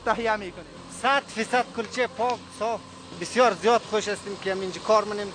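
Speech: a person talking steadily, with a low, steady machine hum beneath the voice.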